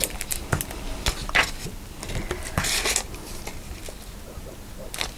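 Paper and card handled on a craft mat: light rustling and small taps as a patterned paper panel is laid onto a card base and pressed flat by hand, with one sharper tap about a second in.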